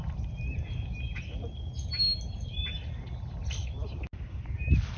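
Small birds chirping over and over in short, high, falling notes, over a steady low rumble, with a single thump about five seconds in.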